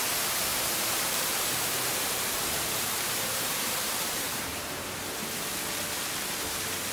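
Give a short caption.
An artificial waterfall sheets off a stone wall and splashes into a shallow pool: a steady, even rushing of falling water.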